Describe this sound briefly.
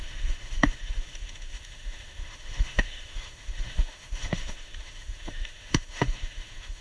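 Scott Scale 960 hardtail mountain bike ridden fast over a dirt track: a constant low wind rumble on the chest-mounted camera, broken by irregular sharp knocks and clatter as the chain and frame rattle over the bumps.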